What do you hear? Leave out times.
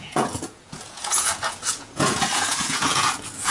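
Foam packaging tray and plastic wrap being handled as a model is taken out.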